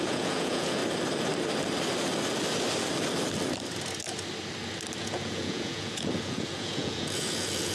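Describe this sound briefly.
Wind rushing over a handlebar-mounted camera microphone, mixed with tyre noise, as a road bike rolls along.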